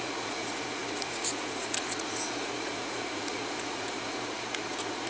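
A few faint, short metallic clicks and taps from a five-pin lock and its loose pins being handled, over a steady low hum.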